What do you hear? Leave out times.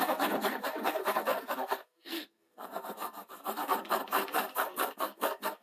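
Graphite pencil shading on drawing paper.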